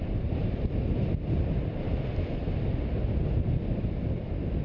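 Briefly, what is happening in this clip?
Rushing airflow on the microphone of an action camera carried by a paraglider in flight: a loud, steady, low rumble of wind.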